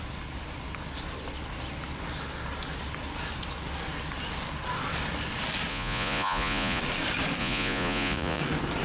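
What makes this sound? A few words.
outdoor ambience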